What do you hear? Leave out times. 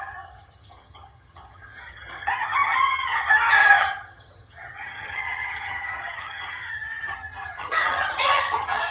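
Gamefowl roosters crowing and clucking, several birds calling over one another.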